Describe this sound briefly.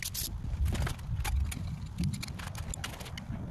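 Small metallic clicks and rattles of cell-tap wires with ring terminals and a ring spanner being handled on a battery pack's bus bars.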